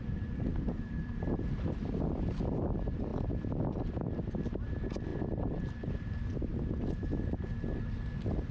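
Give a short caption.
Wind buffeting a GoPro's microphone in a steady low rumble, with a faint steady high hum running through it and scattered irregular taps.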